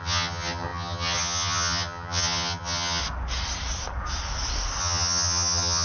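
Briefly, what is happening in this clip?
Aerosol spray paint can spraying in many short strokes, the hiss cutting off and starting again dozens of times as the nozzle is pressed and released.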